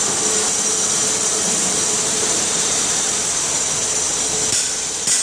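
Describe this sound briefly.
Metal-turning lathes running in a machine shop: a steady hum.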